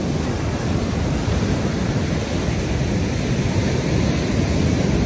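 Steady wind buffeting the microphone, mixed with the wash of breaking ocean surf.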